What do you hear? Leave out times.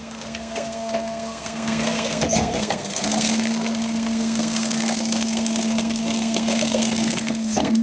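Garbage truck's packer blade compacting plush toys and cardboard in the hopper.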